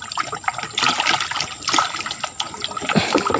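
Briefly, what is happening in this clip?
Water sloshing and splashing as a wire-mesh fish trap is hauled out of a shallow stream, with water draining off it in irregular splashes.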